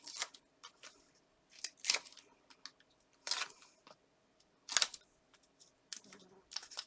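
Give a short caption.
Paper and foam adhesive pads being handled by hand while foam pads are stuck onto a paper cutout: short, crisp, irregular snips, clicks and crinkles with quiet gaps between them.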